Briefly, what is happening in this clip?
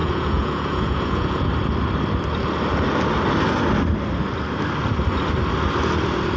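Motorcycle running along a road while being ridden, with steady wind and road noise. The sound swells briefly a few times.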